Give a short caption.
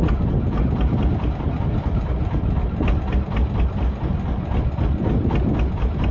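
Fishing boat's engine idling steadily, a low rumble.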